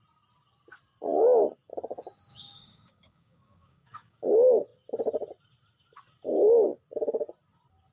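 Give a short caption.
Sulawesi black pigeon calling.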